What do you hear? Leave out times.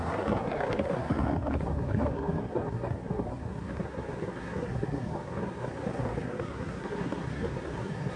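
ATV engines running as quad bikes drive across snow, the engine note rising and falling with the throttle.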